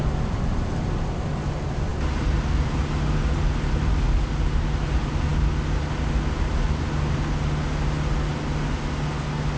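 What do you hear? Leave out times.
Leopard 45 catamaran's diesel engines running steadily under way, a low hum with wind and water rushing past the hull.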